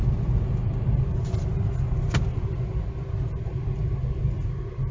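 Moving car heard from inside its cabin: a steady low engine and road rumble with a faint constant hum above it, and a single sharp click about two and a half seconds in.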